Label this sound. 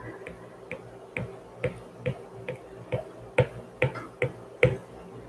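stylus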